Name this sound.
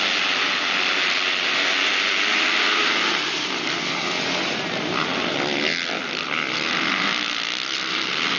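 motorcycle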